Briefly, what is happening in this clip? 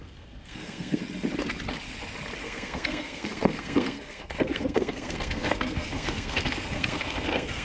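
Mountain bike descending a dirt and gravel trail.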